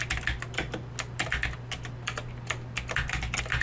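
Computer keyboard typing: a quick, irregular run of keystrokes, about six clicks a second.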